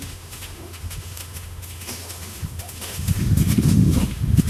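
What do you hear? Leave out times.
A horse walking on a sandy arena, hoofbeats soft on the sand.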